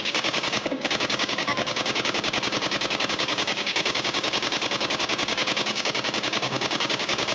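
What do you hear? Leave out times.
SB7 spirit box sweeping rapidly through radio frequencies with its antenna extended.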